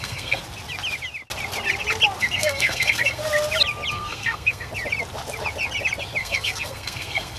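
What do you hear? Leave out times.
A flock of month-old Cornish Cross meat chicks peeping, a steady stream of short high cheeps, with a lower drawn-out call now and then.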